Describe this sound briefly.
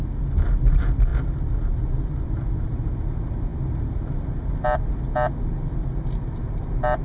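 Whistler XTR-690SE radar detector sounding a K-band alert.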